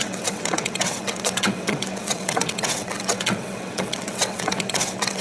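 Kodak Carousel S-AV2000 slide projector stepping forwards through its slide tray. The slide-change mechanism and tray indexing make a quick, irregular mechanical clicking and clatter over the projector's steady hum.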